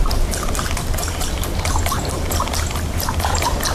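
Light splashing and trickling water from a popper-mouthed zara-style topwater lure being worked on the surface, with many scattered, irregular sharp clicks.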